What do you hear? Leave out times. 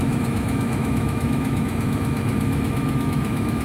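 Wirtgen W 210 cold milling machine's diesel engine running steadily at an even speed.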